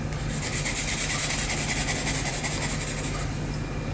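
Pencil scratching on sketchpad paper in a rapid run of short back-and-forth strokes, drawing small lines and shading. The strokes thin out near the end.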